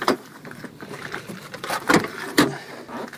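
Pickup truck's rear door being unlatched and swung open: three sharp clicks and knocks from the latch and door, the loudest near the end, with faint handling noise between them.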